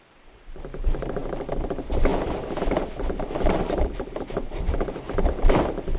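Loud rustling, scraping and irregular thumping, starting about half a second in, as a fleece bathrobe brushes and bumps against the camera's microphone while its wearer dances up close.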